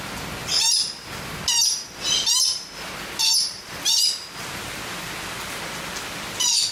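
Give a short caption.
Red lory giving short, high-pitched calls again and again, mostly in runs of two to four with brief pauses between, over a steady hiss of rain.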